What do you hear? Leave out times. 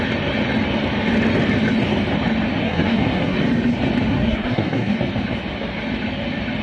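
Express train's LHB passenger coaches passing close by at speed without stopping: a loud, steady rumble of wheels on rail, with the clatter of wheels crossing rail joints.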